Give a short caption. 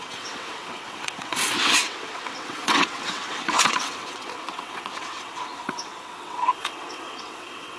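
Close rustling of leaves and sharp clicks and knocks from the camera being handled and moved through birch foliage.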